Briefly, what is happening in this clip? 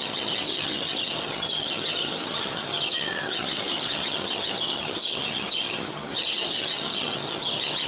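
Many small birds chirping together in a dense, continuous chorus of short, high chirps, with an occasional lower slurred note.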